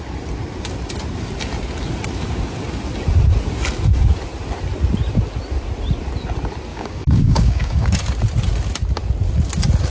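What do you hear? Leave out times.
Dry, burnt bamboo stems and litter being handled and trodden: scattered sharp snaps and cracks.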